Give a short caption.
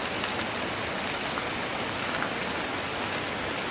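Heavy rain falling steadily on the ground, plants and roofs: a constant hiss laced with a fine patter of drops, which the uploader takes for typhoon rain.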